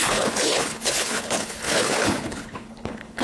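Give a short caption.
Large styrofoam packing block being pried apart and lifted off, squeaking and crackling as foam rubs against foam.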